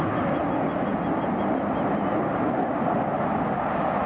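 Blue Angels F/A-18 Super Hornet jets making a distant formation pass: a steady jet roar. A rapid run of high chirps sounds over it for the first half.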